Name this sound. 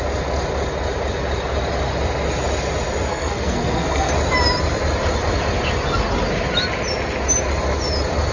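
diesel locomotive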